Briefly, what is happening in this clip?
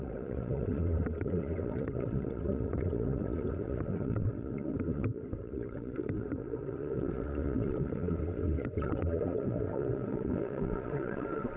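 Muffled underwater churning and bubbling of pool water stirred by finned swimmers, heard through a submerged camera, with scattered sharp clicks.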